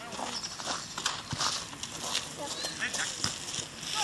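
Football players' distant shouts and calls across the pitch, with a few scattered dull thuds.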